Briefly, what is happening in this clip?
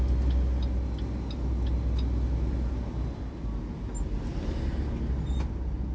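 Cab noise of a tractor-trailer under way at road speed: a steady low engine drone and road rumble, with a few light clicks and rattles.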